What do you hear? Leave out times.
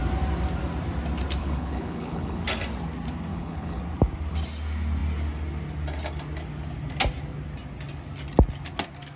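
Sharp clicks and light clinks from a badminton-racket stringing machine's metal clamps as string is threaded and pulled through the frame, four standing out clearly. Under them runs a low engine rumble that swells and fades.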